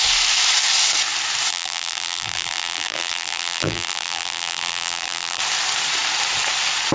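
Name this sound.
frying pan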